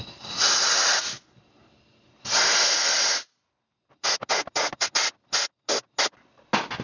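Compressed-air blow gun hissing in two blasts of about a second each, then a quick run of about ten short puffs, as air is forced between a 3D-printed form and the set plaster mold to release the form.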